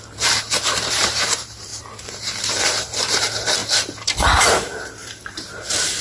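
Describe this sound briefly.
Old newspaper sheets handled by hand, crackling, rustling and tearing.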